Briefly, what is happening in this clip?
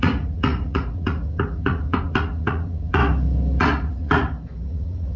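Kitchen utensils tapping.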